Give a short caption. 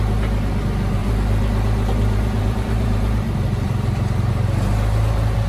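Heavy diesel engine of earthmoving machinery running steadily, its note stepping up and down several times.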